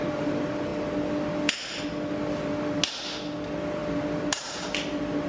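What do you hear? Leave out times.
A blacksmith's hand hammer striking a red-hot metal disc held in tongs on an anvil.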